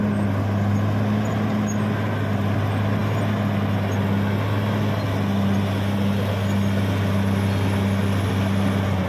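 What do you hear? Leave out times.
Caterpillar D6R XL bulldozer's diesel engine running steadily.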